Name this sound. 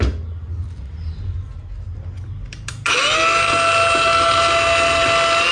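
angle grinder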